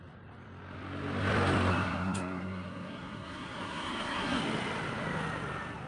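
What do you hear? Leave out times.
Road traffic passing in waves, each vehicle swelling and fading.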